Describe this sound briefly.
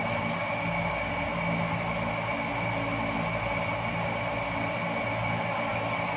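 Steady machine hum with a thin high whine over it, running evenly without a break.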